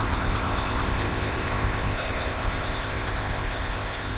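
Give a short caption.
Radio-controlled model tow truck unloading: a few clicks.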